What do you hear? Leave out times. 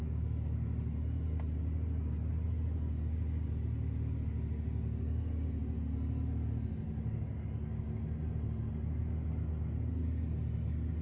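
CLAAS tractor's diesel engine running steadily under the load of a deep-tillage implement, a low drone heard inside the cab.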